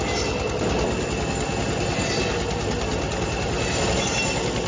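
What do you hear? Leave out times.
Large band saw running steadily as logs are cut into short rounds.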